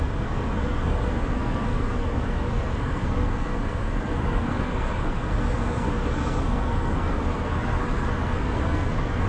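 Steady low rumble of tyre and engine noise from a car cruising at freeway speed.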